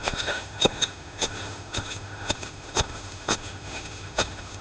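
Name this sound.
digging tool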